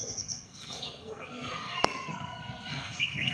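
Small birds chirping and calling, opening with a rapid high trill of quick repeated notes lasting under a second. A single sharp click about one and a half seconds in.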